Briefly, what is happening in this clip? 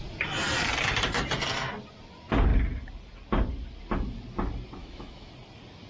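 Toilet-stall door being pushed open.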